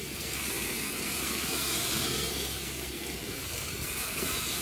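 Steady wind on the microphone, a low rumble, mixed with the wash of beach surf.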